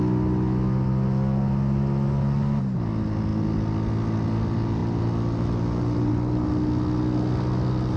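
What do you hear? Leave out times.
A 70cc single-cylinder motorcycle engine with an aftermarket exhaust, pulling in gear.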